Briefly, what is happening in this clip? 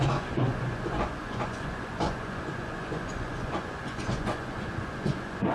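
Scattered light clicks and knocks of household things being handled as someone moves about a small room.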